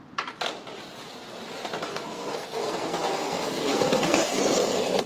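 Skateboard wheels rolling over stone paving, growing louder as the board comes close, with a few sharp clacks near the start; the rolling stops abruptly near the end.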